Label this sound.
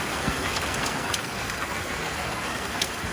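rain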